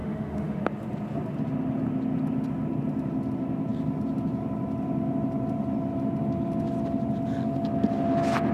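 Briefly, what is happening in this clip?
Steady interior noise of a moving road vehicle.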